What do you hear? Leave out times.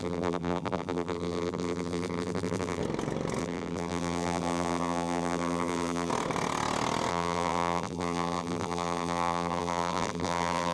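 Several riding lawn mower engines running at once, the nearest with short straight exhaust stacks, their pitch rising and falling as they rev. A few sharp knocks come through the engine noise.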